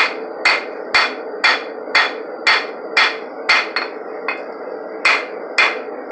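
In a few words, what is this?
hammer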